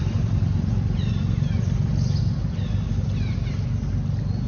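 Outdoor ambience: a steady low rumble with a scattering of short, high chirps that fall in pitch, from an animal.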